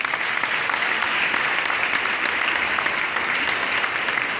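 Audience applauding: many hands clapping at once, swelling up at the start and then holding steady.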